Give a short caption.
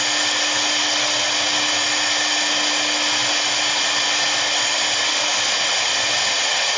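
Twin spindles of a double-spindle CNC router running at speed while their V-bits engrave into a wooden board. The sound is a steady high whine with cutting noise and a constant lower hum.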